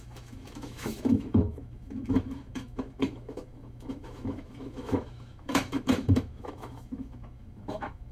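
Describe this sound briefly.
Cardboard trading-card boxes being handled on a table.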